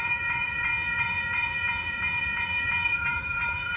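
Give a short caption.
Railroad grade-crossing warning bells ringing steadily in a rapid, even beat, with the signals active for an approaching train.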